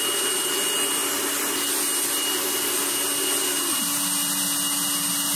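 Burner running on a homemade brass-melting furnace: a steady rushing noise with a low hum. The hum drops in pitch about three and a half seconds in, as the furnace lid is closed.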